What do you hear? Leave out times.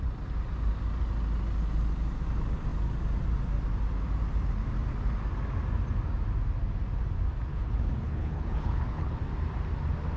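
City street traffic: motor vehicles passing with a steady, heavy low rumble.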